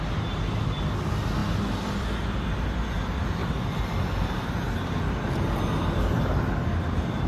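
Handheld heat gun blowing steadily with an even whoosh and a low motor hum, warming the polish on a greased leather work boot to bring up its shine.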